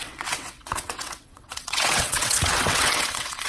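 Plastic postal mailer and foam wrap crinkling and rustling as the parcel is opened and a foam-wrapped item is pulled out, with a short lull about a second in.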